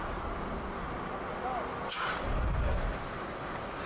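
A short, sharp hiss of compressed air about two seconds in, from a filling-station tyre inflator at a motorcycle's front tyre valve while the tyre pressure is being set. A low rumble follows for about half a second.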